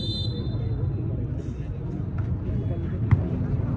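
A referee's whistle blows once, briefly, signalling the serve. About three seconds later comes one sharp smack of a hand hitting a volleyball, over a steady murmur of crowd chatter.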